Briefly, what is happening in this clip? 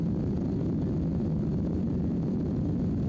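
Steady, deep cabin noise of a jet airliner climbing after takeoff: engine and airflow noise heard from inside the passenger cabin, even throughout.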